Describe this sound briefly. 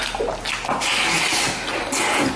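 Close-up eating sounds: rice and braised sauerkraut slurped and shovelled from bowls into the mouth with chopsticks, with wet chewing and short clicks of chopsticks against the bowls.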